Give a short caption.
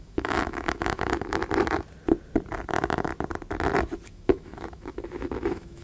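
Fingernails scratching on the textured cover of a black hardcover notebook, in repeated scratching strokes with a few sharp taps in between.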